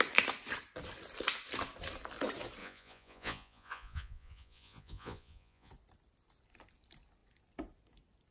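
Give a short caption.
Hands squeezing and folding a large glossy slime mixed with foam beads: irregular wet clicks, pops and crackles as the slime is pressed and pulled.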